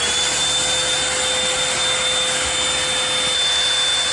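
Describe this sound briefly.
Bissell cordless handheld vacuum switched on.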